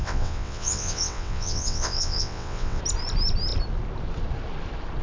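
A small bird chirping in three quick runs of short, falling, high-pitched notes, over a low steady rumble.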